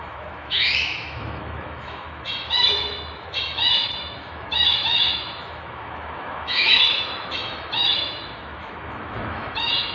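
Newborn kittens mewing: short, high-pitched squeaky cries in quick clusters, beginning with one rising cry about a second in and repeating every second or so.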